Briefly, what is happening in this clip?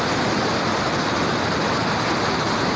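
Muddy floodwater rushing and churning over rocks in a stream swollen by heavy rain, a steady, unbroken rushing noise.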